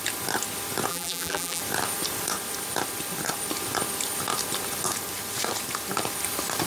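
Close-miked chewing of chocolate, a short sharp click about twice a second.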